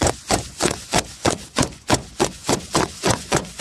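Ice in a plastic bag being pounded to crush it into snow-like bits: a steady run of sharp blows, about three a second.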